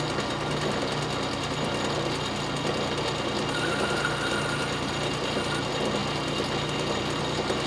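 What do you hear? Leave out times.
South Bend Model A metal lathe switched on and running, its four-jaw chuck spinning, with a steady mechanical drive noise. A single-point tool is turning a 60-degree point on steel drill rod, and a high whining tone from the cut comes and goes several times.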